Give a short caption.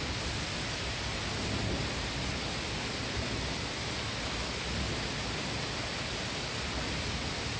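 Steady rain during a passing thunderstorm, with thunder rumbling.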